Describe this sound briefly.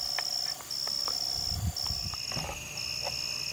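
Insects trilling.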